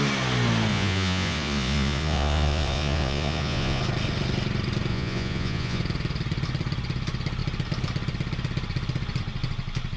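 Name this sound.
ATV engine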